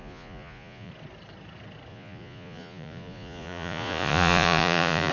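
An SUV engine running at idle is revved once about three seconds in: the exhaust rush at the tailpipe swells to a peak and eases off again. This is a free-rev exhaust smoke test.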